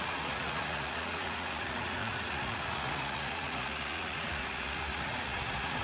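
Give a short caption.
Dual-action polisher running steadily as it is moved in criss-cross passes over a painted car panel, buffing coarse cutting compound over an extended working time.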